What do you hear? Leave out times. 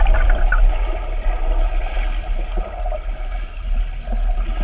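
Swimmers' kicks and arm strokes churning the pool water, heard underwater: a steady rushing, bubbling wash over a low hum.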